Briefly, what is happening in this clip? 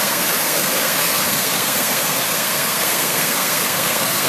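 Athabasca Falls, a large waterfall on the Athabasca River, with a steady rush of falling white water.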